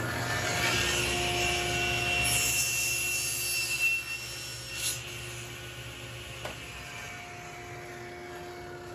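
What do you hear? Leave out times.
Table saw starting up and spinning to speed.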